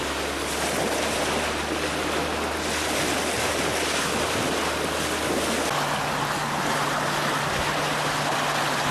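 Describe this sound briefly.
Small waves lapping on a river shore, with wind buffeting the microphone.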